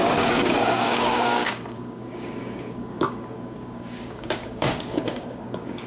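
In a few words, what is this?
hand mixer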